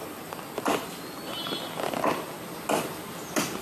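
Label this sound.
clicks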